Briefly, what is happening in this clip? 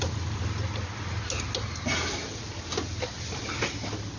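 Scattered light clicks and taps at uneven spacing, from a hand working at the intercooler-to-turbo hose in an engine bay, over a low steady hum.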